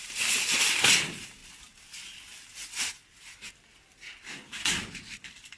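Wire-mesh aviary door rattling and plastic bags rustling as they are handled, in short scattered bursts, with a sharp knock about three seconds in.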